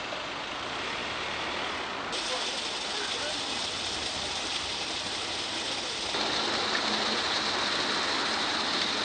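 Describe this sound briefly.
Outdoor street ambience: steady traffic noise with distant voices, its character changing suddenly at each of several cuts.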